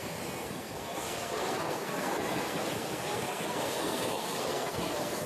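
Ocean surf rushing and breaking in a strong windstorm, with wind buffeting the microphone. The wash of water swells louder about one and a half seconds in and eases near the end.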